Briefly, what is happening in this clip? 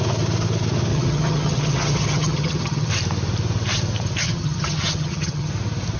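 A motor engine running with a low, steady hum that slowly fades away.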